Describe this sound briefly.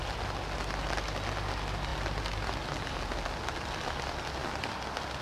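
Steady spring rain falling on leaves and ground, an even hiss dotted with many small drop ticks.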